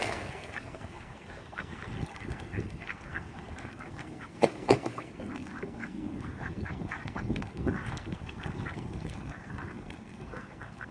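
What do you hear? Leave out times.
Mallard ducks quacking on and off, a few calls louder than the rest.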